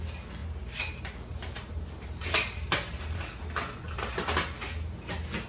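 Crossbow bolts being pushed into a pistol crossbow's seven-round magazine: a series of sharp clicks and clacks, the loudest about two seconds in.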